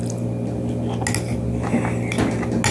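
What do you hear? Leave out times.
Close chewing of a mouthful of rice with cucumber and yogurt.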